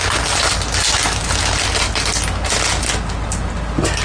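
Plastic snack bag crinkling as it is pulled open by hand, in irregular crackles that are strongest in the first second or so and thin out toward the end.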